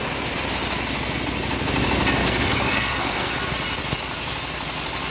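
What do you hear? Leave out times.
Homemade bandsaw mill running steadily, its blade sawing through hard jowar (johar) wood to cut it into 6×12 beams.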